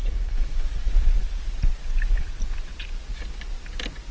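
Light clicks and taps of a fishing lure and a landed fish being handled and lifted against the side of a small boat, with a sharper knock about four seconds in, over a steady low rumble of wind on the microphone.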